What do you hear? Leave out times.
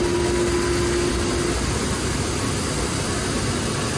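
Antonov An-124 Ruslan turbine noise during engine start-up on the ground: a steady rushing roar.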